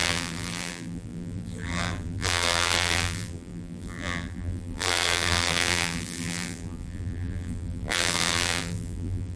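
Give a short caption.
A woman breathing hard through a set of crunches.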